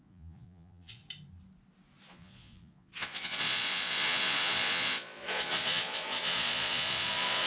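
Wire-feed welding arc crackling in two runs of a few seconds each, starting about three seconds in with a short break between them, as tack welds are laid on a steel tube bicycle rack. Before the arc strikes there are only a few light clicks of handling.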